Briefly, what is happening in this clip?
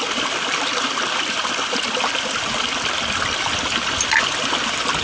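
Stream water trickling and running steadily.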